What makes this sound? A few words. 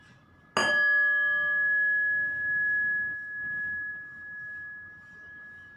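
bell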